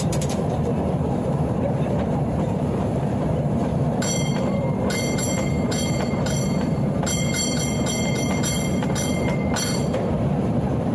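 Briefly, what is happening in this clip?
San Francisco cable car running along its track with a loud, steady rumble and rattle.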